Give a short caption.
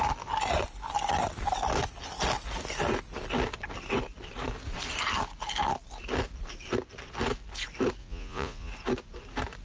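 Close-up crunching of hard ice cubes being bitten and chewed: a rapid, uneven run of sharp cracks and crunches.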